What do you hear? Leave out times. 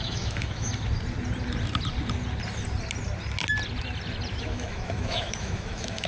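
Birds chirping and calling over a steady low rumble, with a few sharp clicks.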